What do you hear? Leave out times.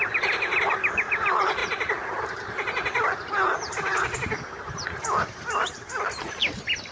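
Small birds calling and singing, faint: short high chirps and several fast trills of rapidly repeated high notes, coming and going with short quiet gaps.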